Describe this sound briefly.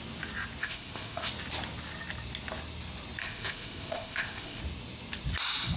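Scattered light clicks and taps of small metal parts being handled as the timing-belt tensioner spring is fitted between the water pump and the tensioner on a BMW M20 engine.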